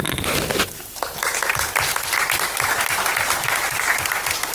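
A small audience applauding, with separate hand claps easy to pick out, starting about a second in and thinning out near the end.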